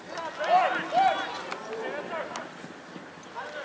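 Shouts called out across an outdoor soccer pitch during play, loudest in the first second and a half, with a few short sharp knocks scattered among them.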